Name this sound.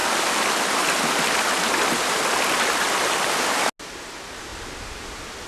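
stream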